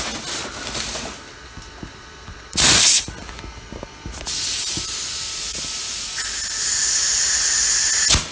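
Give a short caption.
Compressed air hissing out of a thin nozzle pushed into the air unit of a Nike Air Max 2017 sole, pressurising the leaking air cushion.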